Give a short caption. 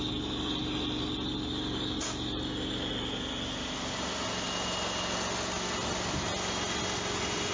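Engine of road-marking equipment running steadily.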